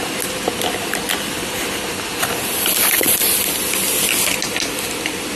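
Scattered light clicks and taps at an uneven pace, bunched near the middle with one sharper tap about three seconds in, over a faint steady hum.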